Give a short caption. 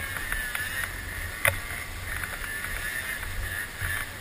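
Snowmobile engines: a low engine rumble.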